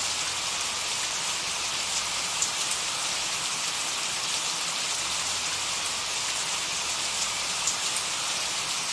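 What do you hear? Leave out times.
Steady rain falling: an even hiss with scattered sharper ticks of single drops.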